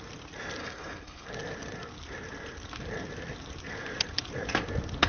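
Bicycle rolling on a coarse chip-seal road: the tyres crackle over the stones and wind rumbles on the microphone. A soft sound repeats about every half second, and a few sharp clicks come near the end.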